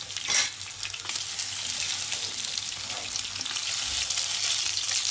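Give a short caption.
Masala-coated chicken drumsticks sizzling and crackling as they shallow-fry in hot oil in a nonstick pan, while a wooden spatula scrapes and turns them.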